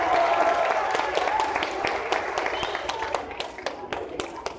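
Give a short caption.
Audience applauding with voices mixed in, after a performance ends.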